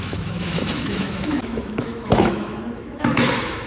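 Plastic carry bag rustling as it is opened, then two sharp knocks about a second apart from a plastic lunch box being handled on a wooden desk.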